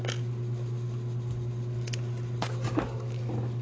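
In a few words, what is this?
hamster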